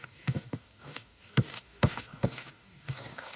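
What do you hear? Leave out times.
A dozen or so irregular taps and clicks on a tablet's touchscreen as the drawing app is worked.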